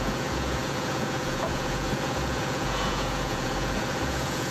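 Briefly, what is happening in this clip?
Aluminum-cutting circular saw machine running steadily, its blade spinning free while the stock is lined up and no cut is being made.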